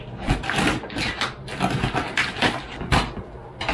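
Cardboard shipping box being handled and shifted: irregular scrapes, rustles and taps of cardboard and packing tape, with a sharp knock about three seconds in and the tape being scratched open near the end.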